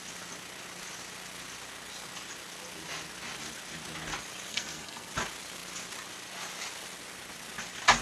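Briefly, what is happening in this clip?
Household handling noises in a small room.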